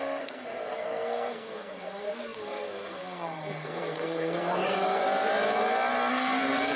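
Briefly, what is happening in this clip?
Slalom race car, a small hatchback, with its engine revving hard as it threads the cones: the pitch climbs and drops again and again as the driver lifts off and changes gear.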